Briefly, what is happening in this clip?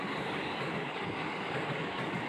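Commuter Line electric multiple-unit train pulling into a station platform. Its wheels run steadily over the rails with a rattling clatter as the carriages pass close by.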